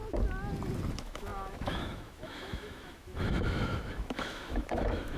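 Branches and brush rustling and cracking in irregular bursts as a person pushes through dense bushes, with breathing between the bursts.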